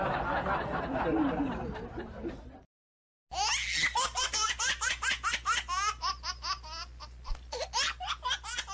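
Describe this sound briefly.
Laughter.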